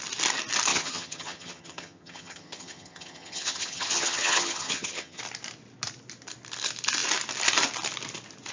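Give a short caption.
Foil trading-card pack wrapper crinkling in irregular bursts as it is handled and torn open.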